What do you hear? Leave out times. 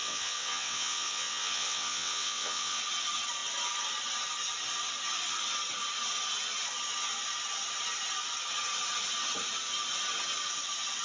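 Sawmill band saw running steadily while it cuts small sengon logs: a constant high-pitched whine over a hiss, with occasional light knocks.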